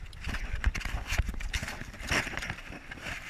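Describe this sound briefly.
Action camera being handled and set down: cloth rubbing against the housing and microphone.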